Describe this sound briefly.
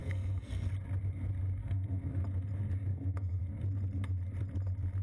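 Steady, loud low rumble of riding noise from a bicycle on wet streets, wind and road vibration picked up through a GoPro Hero 2's waterproof housing on the seat post, with car traffic mixed in.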